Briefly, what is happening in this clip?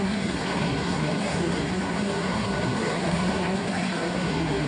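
Covered hopper cars of a freight train rolling past: a loud, steady rumble and clatter of steel wheels on the rails, with a thin steady ringing tone above it.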